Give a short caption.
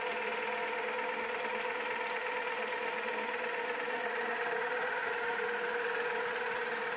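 Home-built pulse motor rig running: its pulse motors and bicycle-wheel rotor spinning with a steady pitched hum.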